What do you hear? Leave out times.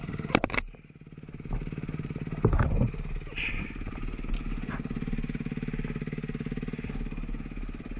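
Honda CRF250R dirt bike's single-cylinder four-stroke engine running.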